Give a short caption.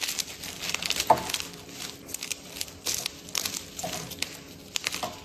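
Hands squeezing and crumbling blocks of gym chalk, fresh and reformed, into chunks and powder: a dense run of crisp crunches and crackles.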